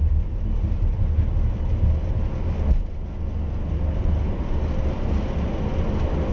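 Airbus A330 takeoff roll heard inside the cockpit: a loud, steady low rumble of the wheels on the runway and the engines at takeoff power. A single jolt comes a little over two and a half seconds in, and steady humming tones then sound over the rumble.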